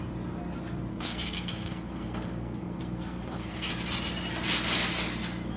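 Kitchen utensils handled on a counter: two short bursts of rattling and scraping, a small one about half a second in and a louder, longer one around three and a half to four and a half seconds in, over a faint steady hum.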